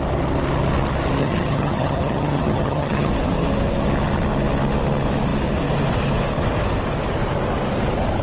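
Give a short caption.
Light helicopter lifting off from a helipad and hovering just above it, its rotor and engine running loud and steady throughout.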